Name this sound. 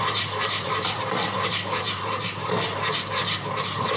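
spoon stirring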